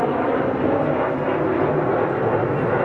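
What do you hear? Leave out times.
Twin-engine jet airliner climbing out overhead just after takeoff, its engines giving a loud, steady jet rumble with small swells.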